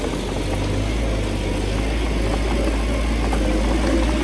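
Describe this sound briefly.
Diesel engine of a small crawler bulldozer running steadily as it pushes a pile of dirt and stone.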